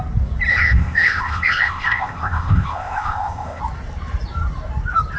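Australian magpie warbling: a run of quick, gliding, broken notes that is fullest in the first half, over a low rumble.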